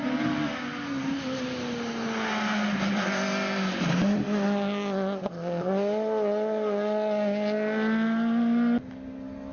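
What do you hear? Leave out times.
Peugeot 208 rally car's engine at high revs, its note climbing and dropping repeatedly through gear changes and lifts as it drives flat out.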